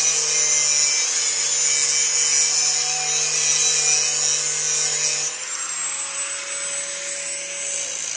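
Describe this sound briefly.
Angle grinder with a grinding disc cleaning up the metal of a tractor back blade before welding.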